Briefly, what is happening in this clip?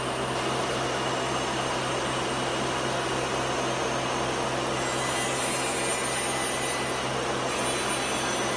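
Robotic deburring cell at work: a spindle grinding and cutting slag and burrs off a metal casting, a loud steady grinding noise over a constant machine hum.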